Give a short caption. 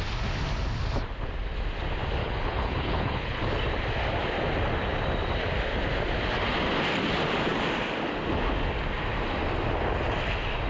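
Strong wind buffeting the microphone, with a low, steady rumble, over the wash of sea waves on a rocky shore.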